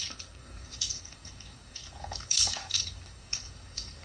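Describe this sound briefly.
Plastic parts of an Iron Factory Steel Lucifer transforming figure clicking and ticking as its joints are rotated and tabbed into place: scattered faint clicks.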